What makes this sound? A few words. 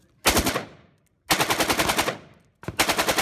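rifle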